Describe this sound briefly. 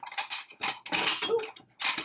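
Ceramic teacups clinking and knocking against each other as they are packed into a cardboard box, in two spells of quick clatter with a pause between.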